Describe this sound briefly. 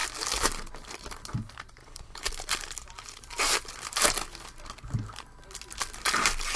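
Foil trading-card pack wrappers crinkling and tearing as packs are ripped open and handled, in repeated bursts.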